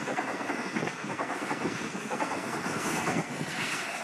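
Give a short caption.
LIRR DM30AC diesel locomotive's horn sounding four blasts in a long-long-short-long pattern, the crossing signal, the last the longest.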